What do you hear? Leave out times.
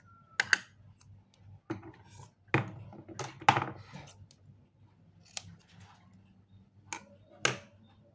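A roll of Hansaplast adhesive tape being handled and strips peeled off it: a scatter of sharp clicks and short crackling rips.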